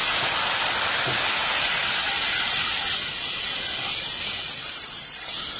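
Sauce sizzling and hissing in a hot kadai as fried cauliflower florets are stirred through it, a steady hiss that slowly dies down toward the end.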